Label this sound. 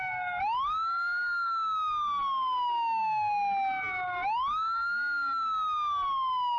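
siren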